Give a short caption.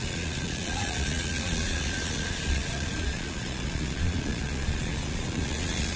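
City street ambience.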